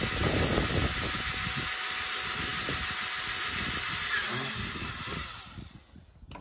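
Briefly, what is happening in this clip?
Cordless drill boring holes through a plastic motorcycle top box.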